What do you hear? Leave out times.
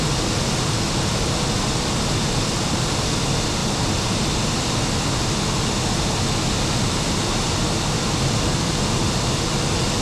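Steady rushing noise in the machine room of an E 94 electric locomotive under way, its cooling blowers running, with a faint steady hum.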